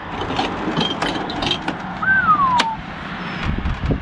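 A slide-out plywood kitchen drawer being unlatched and pulled out on metal runners: a few clicks and knocks over steady outdoor background noise, with a short falling whistle about halfway.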